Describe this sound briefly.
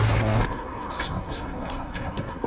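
Fishing boat's engine running at speed under wind and water noise, with a strong low hum.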